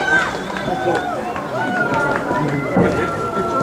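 Outdoor football-match sound: players and onlookers shouting across the pitch, one call held for about two seconds, with one sharp thud about three seconds in.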